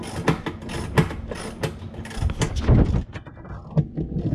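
A socket ratchet clicking, with sharp metal clicks and knocks as it turns the plastic mounting nuts of a dishwasher heating element. The clicks come at an irregular pace and thin out after about three seconds.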